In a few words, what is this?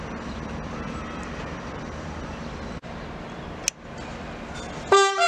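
train horn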